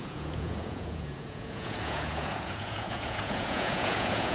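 Sea waves washing, with wind buffeting the microphone; the rush swells louder about halfway through.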